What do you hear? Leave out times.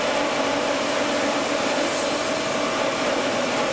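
PRINZ PC120 automatic package cross-cut saw running and sawing through a stacked package of lumber boards: a loud, steady mechanical noise with a couple of steady tones.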